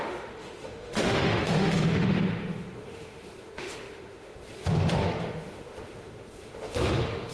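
Bodies slamming onto tatami mats in aikido breakfalls as partners are thrown: about five heavy thuds ringing in the hall, two of them close together near a second in.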